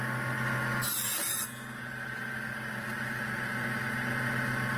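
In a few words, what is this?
table saw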